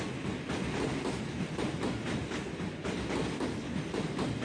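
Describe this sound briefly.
A diesel locomotive hauling an Argo Parahyangan express passes close by, its engine hum growing louder as it nears.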